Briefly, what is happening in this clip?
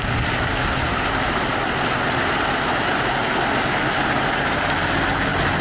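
Toyota Land Cruiser pickup driving through shallow river water: a steady rush of water washing and splashing around its wheels over the engine, slowly growing louder as it draws near.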